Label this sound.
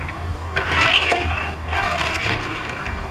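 toy car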